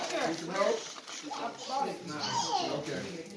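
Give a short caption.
Children's voices: chatter and talk going on throughout, not clear enough to make out as words.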